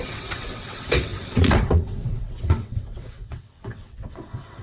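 Water running from a sink tap while the face is rinsed after a shave; the running water stops about two seconds in. A few knocks come just before it stops, the loudest about one and a half seconds in, followed by faint clicks and rustles.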